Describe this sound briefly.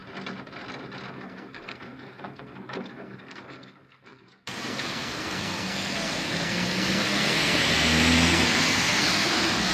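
Heavy downpour: a steady hiss of rain with fine drop ticks.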